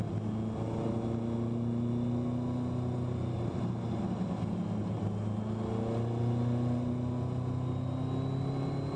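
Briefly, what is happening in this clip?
A road vehicle's engine running under way on a winding road, its pitch rising and falling as it speeds up and eases off through the bends, with a step in pitch a few times, over wind and tyre noise.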